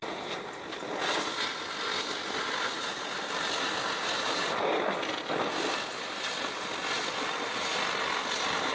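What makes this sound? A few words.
cutting torch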